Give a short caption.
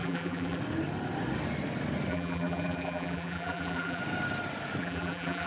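Engine of a small tracked carrier running as it crawls along a dirt track, with a Kubota combine harvester running behind it.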